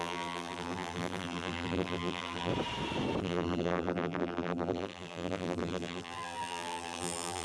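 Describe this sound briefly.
Class 323 electric multiple unit arriving and slowing along the platform, with a loud continuous running rumble. Over it are whining motor tones that fall in pitch several times as the train slows.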